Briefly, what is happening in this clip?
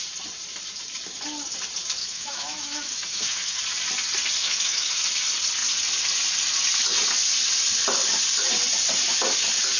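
Metal ladle scraping and clicking against a steel wok on a gas burner, with light sizzling.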